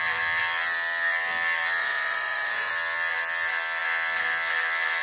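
Wahl cordless pet clippers running with a steady buzz as they shave matted fur from a cat's back.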